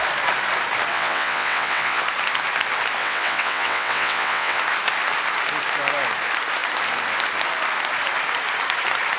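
A large audience applauding steadily, with a few faint voices under the clapping.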